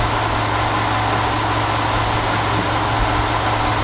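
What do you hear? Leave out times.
JR Shikoku N2000 series diesel railcar idling at a standstill: a steady low engine hum.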